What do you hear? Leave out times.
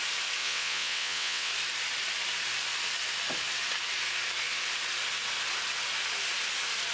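Onion, tomato and lamb pieces sizzling loudly in hot oil and rendered lamb fat in a cast iron skillet, with a few light clicks.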